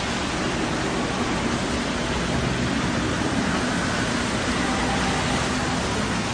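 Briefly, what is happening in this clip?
Steady outdoor street noise.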